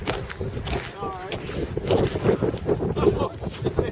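Wind buffeting the microphone in a rough low rumble, with scattered short knocks and people's voices in the background.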